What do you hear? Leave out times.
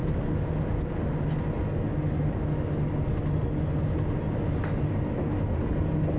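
Scania L94UB bus engine and ZF automatic gearbox driving along, heard from inside the passenger saloon as a steady drone.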